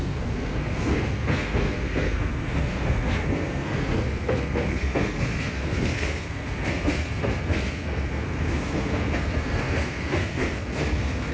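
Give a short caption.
Passenger train running over the Pamban railway bridge, heard from an open carriage window: a loud, steady rumble of wheels on the rails with scattered irregular clicks.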